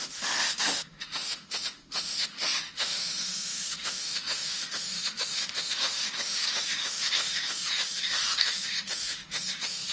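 Aerosol can of Dupli-Color vinyl and fabric dye spraying: a few short bursts of hiss at first, then a mostly continuous hiss broken by many brief pauses.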